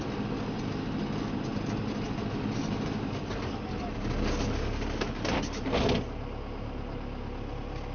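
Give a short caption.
John Deere tractor's diesel engine running steadily under load while pushing a three-metre Springer snow plough through fresh snow.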